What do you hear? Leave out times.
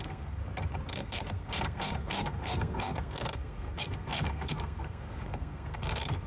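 Hand socket ratchet with a 7mm socket clicking in quick runs as it undoes a trim bolt.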